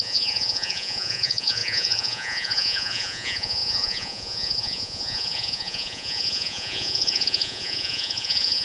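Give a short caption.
Bush ambience at a waterhole: many birds chirping and calling over a steady high insect trill.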